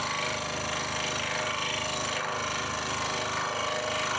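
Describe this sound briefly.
Scroll saw running steadily, its reciprocating blade cutting a wooden jigsaw puzzle piece with a rapid, even chatter.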